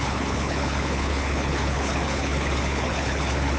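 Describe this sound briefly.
A large engine running steadily with a deep, even drone and a slight regular pulse.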